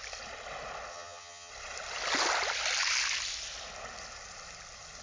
Baltic Sea, Nordstrand Dranske, Rügen - Tiny waves on sandy shore
late may, a calm sunny evening at a sandy shoreline, tiny waves rolling in, moving sand up and down, in and out
recorded with Olympus LS11, pluginpowered PUI-5024 mics, AB_50 stereo setup
Vorpommern-Rügen, Mecklenburg-Vorpommern, Deutschland, 30 May 2021, ~19:00